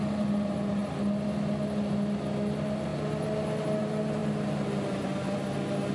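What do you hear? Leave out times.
Claas Jaguar 690SL self-propelled forage harvester chopping maize, its engine and chopper running steadily under load, mixed with the engine of a John Deere tractor pulling the silage trailer alongside.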